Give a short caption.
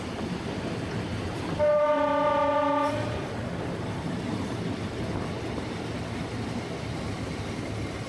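Metre-gauge electric train of the Atterseebahn on the move.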